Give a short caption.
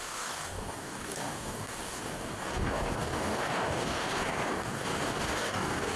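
Wind rushing over the microphone, with skis sliding on packed snow, while skiing downhill.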